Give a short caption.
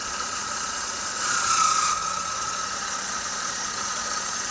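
A bench motor spins a steel wire wheel with a steady high whine. Several times a rifle barrel and action are pressed against the wheel: the whine dips in pitch and a scratchy brushing swells. This is carding the loosened converted rust off the steel before rust bluing.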